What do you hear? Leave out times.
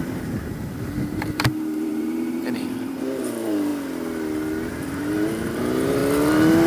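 Kawasaki ZX-10R's inline-four engine under way in traffic.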